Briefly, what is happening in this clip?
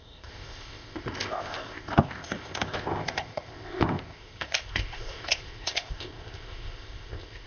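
A few faint bird chirps.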